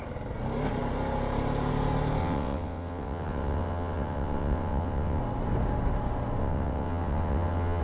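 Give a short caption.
Motorcycle engine running while the bike is ridden, its pitch rising and falling with the throttle, over a constant low rumble of wind on the microphone.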